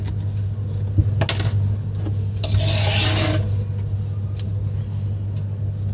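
Handling noise from crocheting with a metal hook and yarn: a few sharp clicks about one and a half seconds in, then a rubbing scrape lasting about a second, over a steady low hum.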